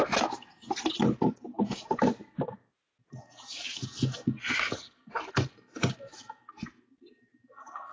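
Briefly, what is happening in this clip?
A cardboard card box being slid open and its foam inserts pulled out.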